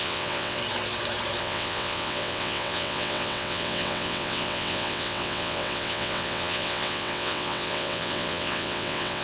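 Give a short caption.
Water running steadily, with a faint low hum underneath.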